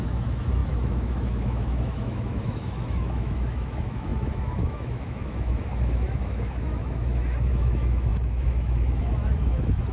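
City street traffic: cars and taxis passing through an intersection, a steady low rumble of engines and tyres that grows a little louder in the last few seconds.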